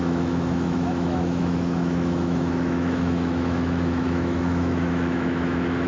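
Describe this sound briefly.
Piston engine and propeller of a high-wing light aircraft droning steadily in flight, heard from inside the cabin: a loud, even hum made of several steady low tones over a rushing noise, with no change in pitch.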